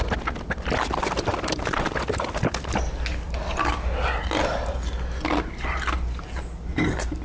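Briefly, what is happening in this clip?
Irregular sucking and smacking mouth noises from people working on a 9-million-Scoville chili-extract lollipop while in pain from the heat, with scattered small clicks and knocks.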